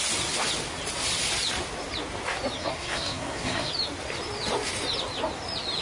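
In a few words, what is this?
broom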